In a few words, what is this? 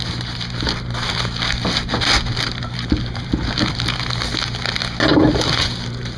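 knife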